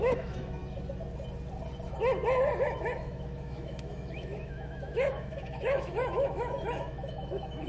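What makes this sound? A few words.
sheep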